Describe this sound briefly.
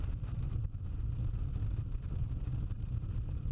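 Cruiser motorcycle running at steady highway speed, its engine drone mixed with heavy wind rushing over the microphone. The sound holds steady throughout.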